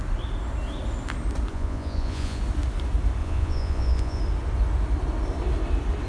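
A few short, high bird chirps over a steady low rumble, the chirps coming in small groups of two or three.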